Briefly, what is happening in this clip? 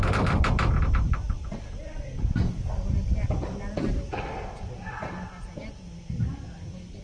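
Padel rally: a padel ball struck back and forth by paddle rackets, a string of sharp, irregularly spaced pops and knocks as it is hit and bounces, with players' voices between shots.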